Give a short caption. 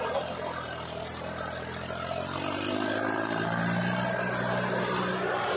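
Mahindra 265 DI tractor's three-cylinder diesel engine running under load, pulling a fully loaded trolley of soil.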